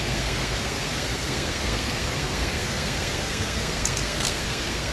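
Steady rush of flowing stream water, an even hiss with no change in level, with a few faint ticks about four seconds in.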